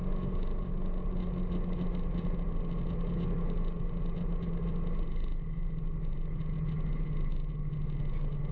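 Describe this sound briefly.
A vehicle engine running steadily while riding through city traffic, a continuous hum over road noise.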